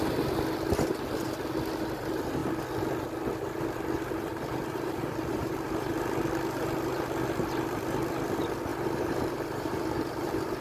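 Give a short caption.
Motorcycle engine running steadily while riding along, with a constant hum and road noise.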